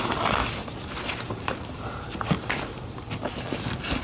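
Pages of a board game rule book being turned by hand: soft paper rustling with a few light clicks and taps.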